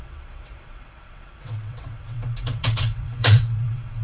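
Long metal tweezers clicking and tapping against a small plastic deli cup and its lid: a quiet start, then a handful of sharp clicks in the second half, the loudest about three seconds in. A low hum sits underneath.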